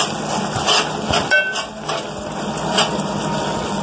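Wooden spatula stirring cooked Maggi noodles in an aluminium pot, knocking against the pot a few times, with one ringing clank about one and a half seconds in, over a steady hiss. The noodles are being stirred while the last of the water dries off.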